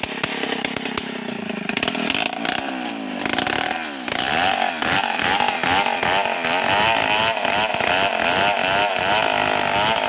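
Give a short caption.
Chainsaw running and revving.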